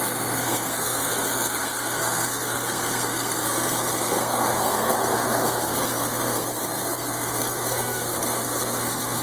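Aronia berry destemmer running with a steady mechanical hum and whir, its rod bed turning as berries pass over it.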